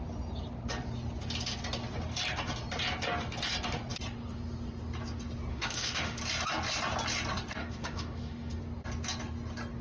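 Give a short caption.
Hand ratchet and socket loosening small nuts: several runs of quick ratchet clicks with metal clinks and knocks, over a steady low hum.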